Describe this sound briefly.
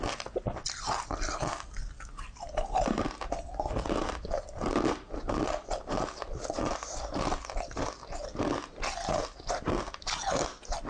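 Close-miked biting and crunching of frozen green ice blocks, with chewing between bites.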